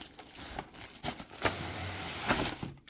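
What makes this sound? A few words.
cardboard box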